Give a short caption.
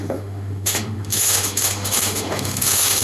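Bread slices being flipped on a foil-lined baking tray and brushed with olive oil using a silicone pastry brush: irregular scratchy brushing strokes and rustling of the foil.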